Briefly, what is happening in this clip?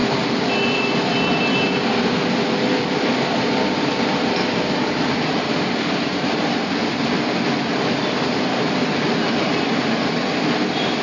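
Semi-automatic glass bottle washing machine running.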